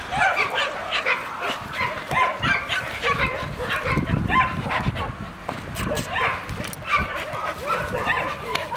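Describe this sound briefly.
A young dog whining and yipping in a continuous run of short, high calls, excited during rough play.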